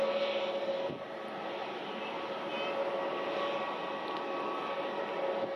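Jet airliner's engines: a steady high whine over a broad roar, dipping a little about a second in.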